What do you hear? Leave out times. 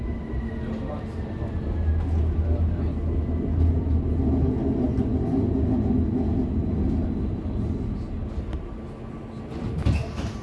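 A tram running along the rails.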